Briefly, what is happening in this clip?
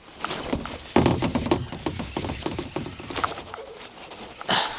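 Reeling in and fighting a hooked fish from a kayak.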